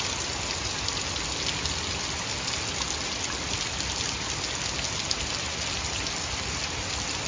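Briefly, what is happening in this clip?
Heavy rain pouring steadily onto a waterlogged lawn: a dense, even hiss of drops splashing into standing water and wet grass.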